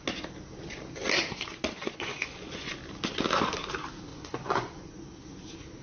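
Handling noise from a small cardboard filter-kit box being opened and a leatherette filter pouch pulled out: rustling with a string of sharp clicks and taps, the loudest about a second in and a busy cluster around the middle.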